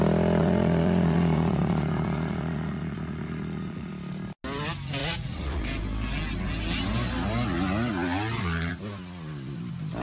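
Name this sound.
dirt bike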